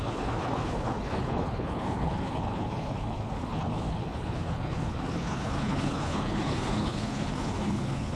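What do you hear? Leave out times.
Steady city road traffic: cars and other motor vehicles running past on a busy multi-lane road.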